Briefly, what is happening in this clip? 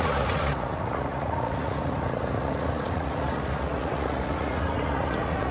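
De Havilland Canada DHC-2 Beaver floatplane's radial engine and propeller running steadily as the plane taxis on the water, heard from a distance as a droning hum.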